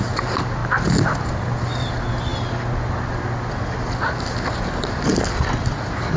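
Chained American pit bull jumping about: scattered short rattles and clinks of its metal chain, the loudest about five seconds in.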